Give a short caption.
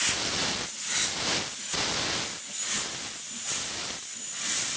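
LMS Jubilee steam locomotive No. 45690 moving off with its cylinder drain cocks open: a loud, steady hiss of steam.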